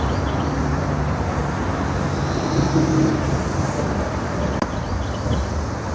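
Steady low outdoor rumble with a faint hum, and a bird's short run of three chirps twice, once at the start and again about four and a half seconds in.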